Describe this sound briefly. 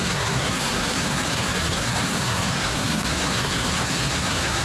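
Steady rain falling, a constant hiss with scattered individual drops ticking close by.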